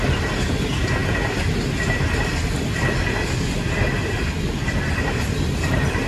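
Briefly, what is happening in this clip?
Stainless-steel passenger carriages rolling past on the rails: a steady rumble of wheels on track.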